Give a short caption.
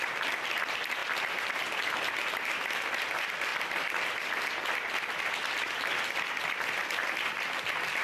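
Sustained applause from a seated audience in a banquet room, many people clapping steadily after a keynote address.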